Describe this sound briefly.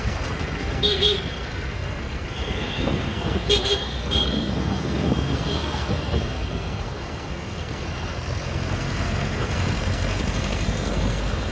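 Busy city street traffic: a steady rumble of engines and road noise, with several short horn toots from passing vehicles.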